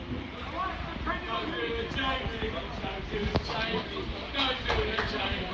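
Indistinct voices of footballers talking and calling on the pitch during a stoppage, over a steady low background rumble, with one short sharp knock about halfway through.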